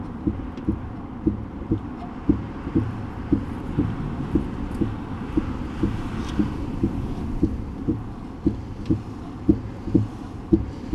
quarry, Marušići, Croatia - void voices - stony chambers of exploitation - reflector, broken, trapped between
time moves slow here, it seems everything is the same, only seasons circulate and different winds blow around, but this time change is radical, reflector has fallen, found it trapped between blocks of stone on the floor